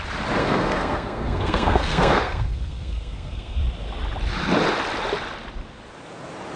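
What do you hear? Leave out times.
Sea waves washing in.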